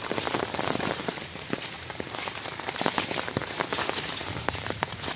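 Light rain pattering on leaves and wet ground: a steady hiss dotted with many small, irregular drop ticks.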